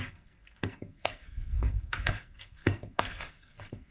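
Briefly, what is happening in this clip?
Utensil stirring a wet mixture of grated zucchini, eggs and cheese in a mixing bowl.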